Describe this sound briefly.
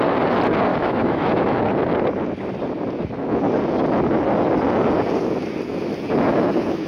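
Wind blowing across the microphone in gusts, rising and falling in strength.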